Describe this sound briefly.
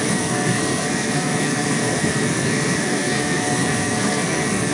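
Steady machine drone with a hiss and a couple of faint steady whining tones, even throughout with no rhythm or knocks.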